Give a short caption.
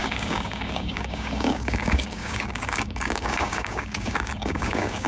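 Cornstarch chunks being crunched: a dense run of small, sharp crackles.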